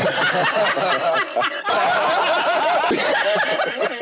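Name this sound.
laughter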